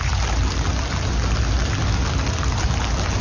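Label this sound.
running water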